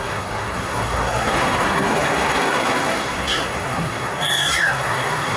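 Ocean surf: a steady wash of wave noise that swells and eases. About four seconds in, a short, high bird call with a falling end cuts through, just after a fainter chirp.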